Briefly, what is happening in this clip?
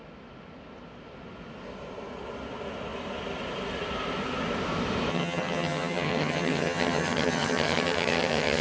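An EP07 electric locomotive hauling PKP Intercity passenger coaches passes along the platform.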